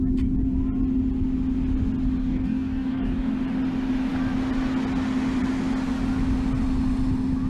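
Wind buffeting the microphone with a low rumble, over the hiss of small waves washing onto a sandy beach, which swells about halfway through. A steady low hum runs underneath.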